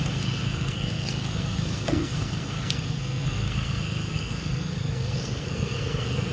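Steady low motor hum, with a faint high insect buzz and a few faint clicks over it.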